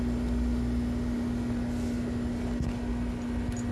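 A steady low mechanical hum, with one sharp click a little under three seconds in.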